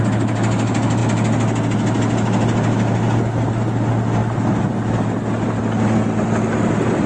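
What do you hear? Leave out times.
New Holland 1545 combine harvester running steadily while cutting rice: a steady diesel drone mixed with the clatter of the header and threshing machinery.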